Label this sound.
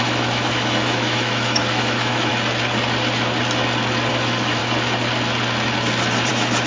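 lathe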